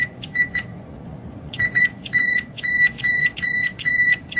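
A multimeter's continuity beeper sounding as an Alps keyswitch is pressed over and over: a few short, scattered beeps, then a steady run of short beeps, about two or three a second, from about two seconds in. Each beep is the repaired switch closing its contact, which now seems to work a lot better.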